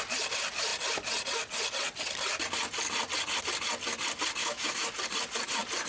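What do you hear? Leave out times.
Wooden Adventure Sworn bucksaw cutting through a dense ironwood log with quick, even back-and-forth strokes.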